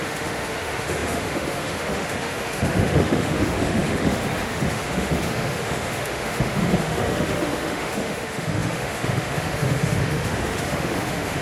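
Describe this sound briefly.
Heavy rain pouring down in a dense, steady hiss.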